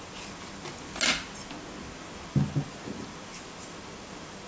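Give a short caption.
Silicone spatula working a thick, sticky yeast batter in a glass bowl: a few soft squishing knocks.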